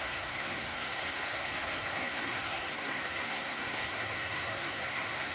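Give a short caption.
Tramontina 10.8 V cordless drill/driver running steadily with a 20 mm spade bit boring into a wooden beam, a steady high motor whine over the scraping of the bit in the wood.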